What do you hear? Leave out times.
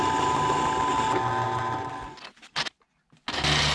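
Power tools, an angle grinder among them, working steel in a string of short clips that start and stop abruptly.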